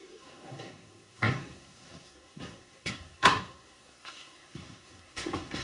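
A string of separate sharp knocks and bangs, like doors shutting and heavy wooden furniture being bumped. There is one hit about one and a half seconds in, two close together a little past the middle (the second is the loudest), and a cluster of smaller knocks near the end.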